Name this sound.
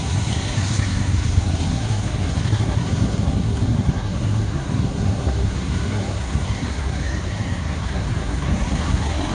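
motorcycle engine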